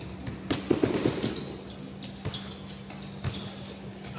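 Basketball bouncing on a concrete court: a quick run of dribbles about a second in, then a few single bounces, over a steady low hum.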